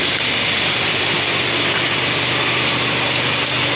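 Steady hiss of background noise with a faint low hum, and a few faint clicks about the start.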